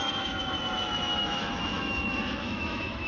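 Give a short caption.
Jet aircraft engine sound with a high whine of several tones gliding slowly downward over a steady rumble.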